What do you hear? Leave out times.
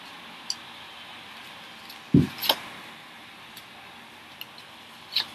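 Tarot cards being shuffled by hand: a few scattered soft clicks and card slaps.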